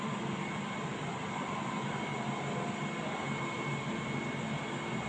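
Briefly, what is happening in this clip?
Bukit Panjang LRT train, a rubber-tyred automated people mover, humming at the platform with a steady electric whine over general rumble.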